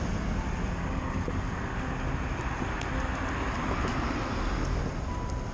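Steady road-traffic noise from passing cars, with wind buffeting the microphone.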